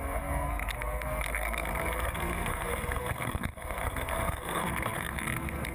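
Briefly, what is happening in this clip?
Porsche 996 GT3's flat-six engine at full throttle on track, its pitch climbing through the gears with brief breaks between pulls, over constant wind and tyre noise.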